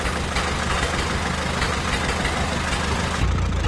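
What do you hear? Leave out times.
1942 Silver King Model 41 tractor's four-cylinder engine running steadily at idle, freshly brought back to life.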